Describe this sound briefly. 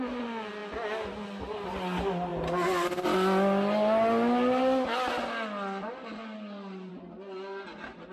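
Hillclimb race car engines accelerating through a hairpin.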